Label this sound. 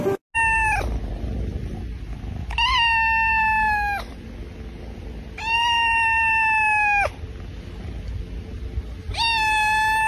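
kitten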